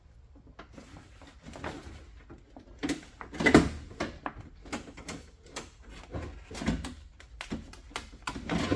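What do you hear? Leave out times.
Handling noise from a power window regulator and motor assembly being worked into a pickup's door cavity: irregular knocks, clicks and scraping of metal against the door, with the plastic vapor barrier rustling.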